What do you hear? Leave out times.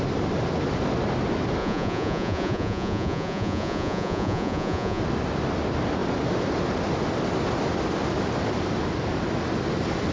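Ocean surf breaking and washing in a steady rush, with wind on the microphone.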